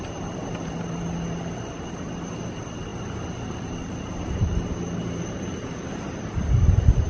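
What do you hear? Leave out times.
Steady low outdoor rumble with two faint, steady high-pitched tones, broken by a handful of irregular dull low thumps.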